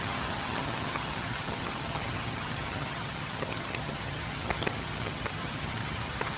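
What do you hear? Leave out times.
Steady rain falling on a city street, a dense hiss with a low rumble of traffic underneath.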